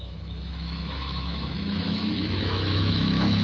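Low droning hum that grows steadily louder, then eases off at the end.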